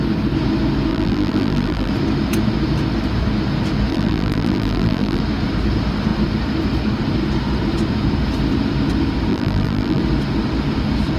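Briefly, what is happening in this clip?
Steady jet engine and cabin noise inside an airliner taxiing on the ground, a constant low hum.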